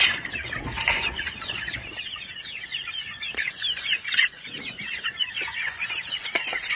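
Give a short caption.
A flock of young gamefowl chicks calling continuously, many short high peeps overlapping, with clucks mixed in.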